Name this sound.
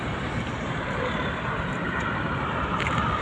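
road traffic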